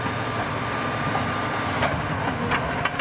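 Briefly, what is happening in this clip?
A heavy machine's diesel engine running steadily with an even throb.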